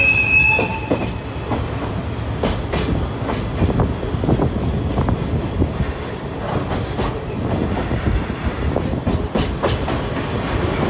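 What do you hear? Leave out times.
Sagano Scenic Railway trolley coach running on jointed track, with a steady rumble and the click of the TR209 bogies' wheels over rail joints.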